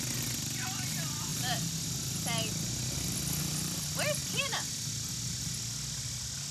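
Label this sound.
dirt bike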